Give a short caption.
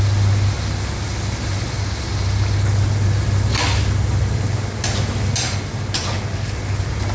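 A steady low hum under the soft hiss of pork adobo sauce simmering in a nonstick wok.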